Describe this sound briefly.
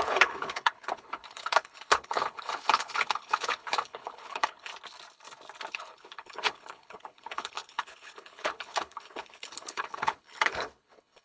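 Plastic packaging being handled: crinkling and rustling with many small clicks and taps.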